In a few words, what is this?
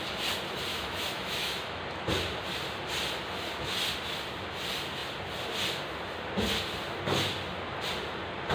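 broom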